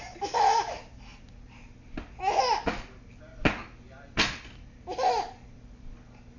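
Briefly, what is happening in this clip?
Six-month-old baby laughing in repeated bursts of belly laughs and high squeals, with short pauses between fits.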